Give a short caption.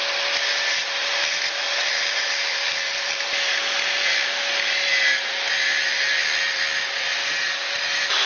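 Handheld angle grinder running with a steady whine, its disc grinding the broken bolt flange on a 1949 Allis-Chalmers G tractor's cast-iron frame to clean it up before welding.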